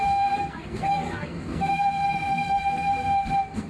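Steam locomotive whistle on the Wildlife Express Train, one steady pitch: a blast that stops under a second in, a short toot, then a long blast of about two seconds, over the low rumble of the train running.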